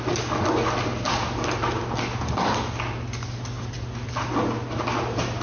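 Alaskan Klee Kai puppies shifting about in a cardboard box: irregular knocks and scratches of paws and claws on the cardboard, the loudest about two and a half seconds in.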